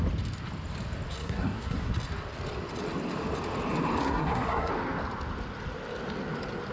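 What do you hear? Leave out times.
Wind buffeting the microphone of a bicycle-mounted camera while riding, with low rumbling road noise.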